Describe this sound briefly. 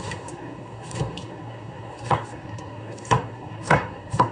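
Kitchen knife cutting a red bell pepper on a wooden cutting board.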